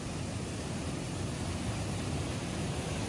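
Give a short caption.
Small waterfall pouring into a rock pool: a steady, unbroken rush of water.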